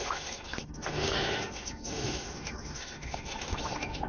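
Curing brine poured slowly from a plastic bucket into a tray of pork loin, trickling and splashing onto the liquid already covering the meat.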